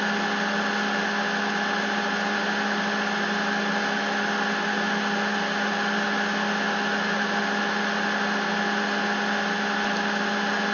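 Steady electrical hum with hiss in the recording, with a couple of faint ticks near the end.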